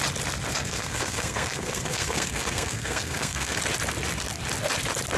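Leopard shark flopping on loose gravel: the gravel crunches and rattles in quick, irregular clicks as the fish thrashes.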